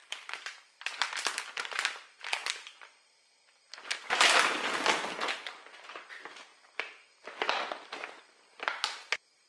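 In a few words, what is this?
plastic bag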